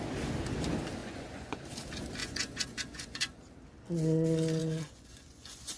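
Sand and shells rattling and clicking in a sand scoop as a beach target is dug and sifted, then a metal detector's steady low beep lasting about a second.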